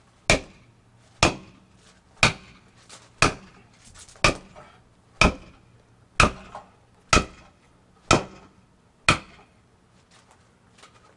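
A wooden board hammering the handle of a tire-plug insertion tool, ten sharp strikes about a second apart. The blows drive a sticky rope plug into a tire's puncture, where it is too stiff to push in by hand. The strikes stop shortly before the end.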